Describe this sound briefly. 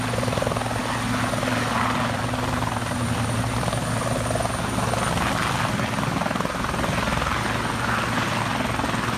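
Medical helicopter's turbine engines and rotors running loud and steady as it hovers low and sets down on a helipad.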